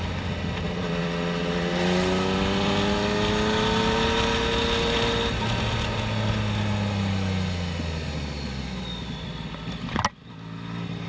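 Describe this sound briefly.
Yamaha MT-09's three-cylinder engine heard from the rider's seat, its pitch rising and falling again and again as it revs up and eases off on a downhill ride.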